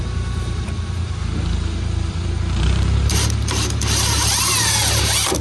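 Cordless drill driving a screw into wooden boards, its motor whine rising and then falling in pitch in the second half, followed by two sharp clicks near the end.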